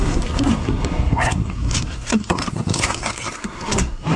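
Wind buffeting the microphone and water slapping against a drifting jet ski's hull, with scattered sharp knocks and clicks.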